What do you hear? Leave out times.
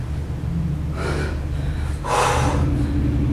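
A woman breathing hard with exertion during a roll-out to boat-pose exercise.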